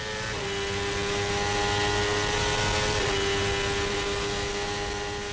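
A steady droning hum made of several held tones, swelling in and fading out again, its pitch stepping down slightly twice.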